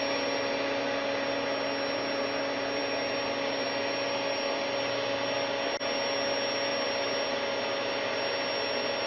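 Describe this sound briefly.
SoundAsleep Dream Series air mattress's built-in electric pump running steadily in deflate mode, drawing the air out as the mattress collapses. It is a constant rush of air with a steady high whine over it.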